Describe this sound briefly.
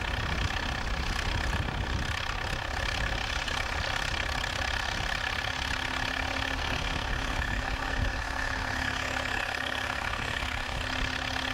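Vintage tractor engine running steadily while pulling a plough through the soil.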